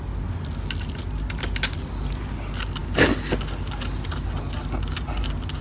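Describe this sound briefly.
Scattered sharp clicks and knocks of a Glock-pattern BB pistol and a RONI conversion chassis being handled and fitted together, while the barrel is locked in place, over a steady low hum.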